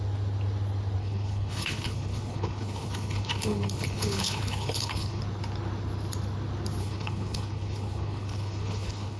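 A steady low hum, with a few light clicks and taps, that cuts off suddenly near the end.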